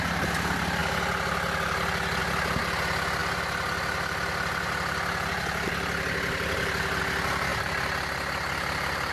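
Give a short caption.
6.7-litre Cummins inline-six turbo-diesel idling steadily, freshly restarted after a fuel filter change.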